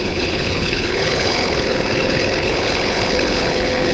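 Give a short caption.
Supercharged 5.4-litre V8 of a Ford F-150 SVT Lightning running on a chassis dyno during a full-power pull, its pitch climbing as it revs up under load.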